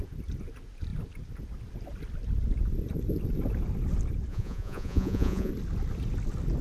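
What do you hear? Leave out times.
River current rushing and splashing against a kayak's hull through a riffle, with a low rumble of wind on the microphone.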